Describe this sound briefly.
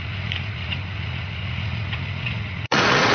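Tank engine and tracks running loudly as the tank drives across dirt.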